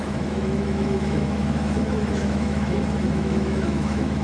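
Carnival midway noise: a steady low mechanical drone from generators and ride machinery, with faint crowd voices beneath it.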